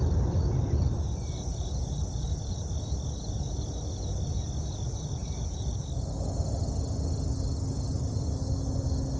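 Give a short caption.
A steady, shrill chorus of crickets and other insects, chirping in a fast, even pulse. Its level shifts a few times, and a low rumble runs underneath.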